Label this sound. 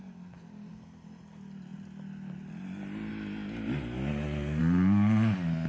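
motorcycle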